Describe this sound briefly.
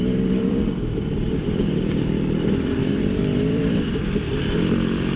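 Dirt bike engine heard from the rider's own bike, revving up and down as it accelerates and shifts along a rough trail, with the pitch climbing and dropping several times.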